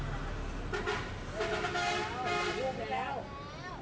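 Voices of people close by, loud and raised, with one voice's pitch sliding up and down in the second half.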